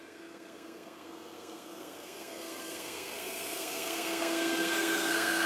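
A motor vehicle approaching, its engine and road noise growing steadily louder over the last few seconds, with a steady high whine rising above a constant low hum.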